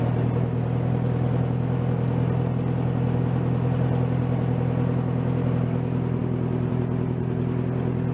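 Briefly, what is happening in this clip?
Massey Ferguson tractor engine running steadily as the tractor drives in first gear high range.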